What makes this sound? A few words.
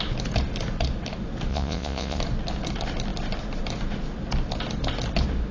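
keyboard clicking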